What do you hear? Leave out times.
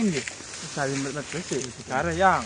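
People's voices talking in short phrases.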